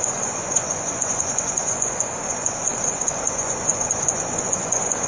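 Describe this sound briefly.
Evening chorus of insects and frogs: a steady, high-pitched insect trill over a softer, lower chorus.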